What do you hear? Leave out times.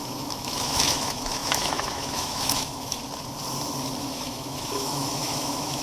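A swarm of giant honey bees buzzing steadily around their nest as it is smoked and the comb cut out.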